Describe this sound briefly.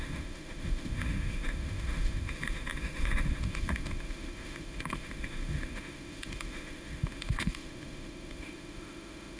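Footsteps and the rustle of clothing and gear as a player moves through woodland undergrowth, with an uneven low rumble of movement against the microphone. Scattered sharp clicks and knocks run through it.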